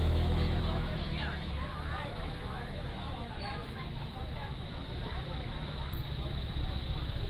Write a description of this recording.
Walking in the market, Shopping Street